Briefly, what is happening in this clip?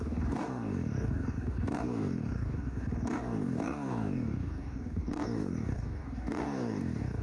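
KTM 450 SX-F single-cylinder four-stroke dirt bike engine running through an FMF Powercore 4 slip-on muffler. It revs up and drops back over and over.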